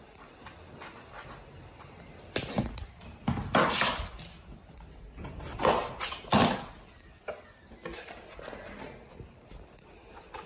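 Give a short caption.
Kitchen knife chopping through small brinjals onto a cutting board.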